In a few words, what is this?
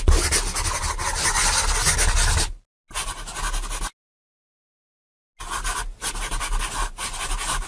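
marker pen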